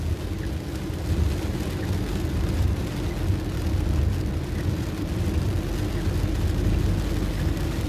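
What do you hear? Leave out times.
Cabin noise of a car driving in heavy rain: a steady low rumble of engine and tyres on the wet road, with the hiss of rain on the car.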